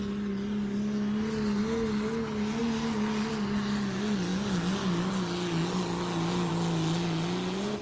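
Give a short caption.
Dodge Ram pickup's turbocharged Cummins diesel running flat out under load, dragging a pulling sled.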